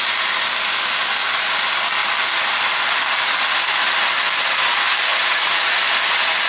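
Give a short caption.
Three thin slices of raw bacon going into a hot frying pan: a soft slap as they are laid in.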